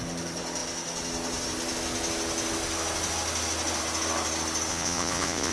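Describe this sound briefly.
Gauge 1 model of a BR Standard Class 5 locomotive running on garden-railway track, out of sight but approaching: a rapid mechanical ratchet-like clatter that grows slightly louder.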